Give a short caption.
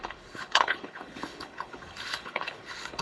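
Hard plastic dash trim and a phone-mount bracket being handled and fitted by hand: a scattering of light clicks, taps and small knocks.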